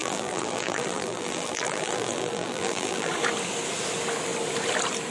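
Small waves lapping and splashing at the water's edge on a sandy shore, a steady wash of water with brief splashes; it cuts off sharply near the end.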